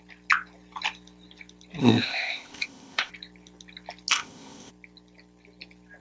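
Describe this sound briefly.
Close-miked chewing and wet mouth sounds of a person eating fried rice and General Tso's chicken, with scattered small clicks of a fork against a plastic takeout tray.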